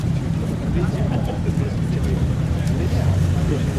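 A car engine running with a steady low drone, a little louder about three seconds in, with people's voices over it.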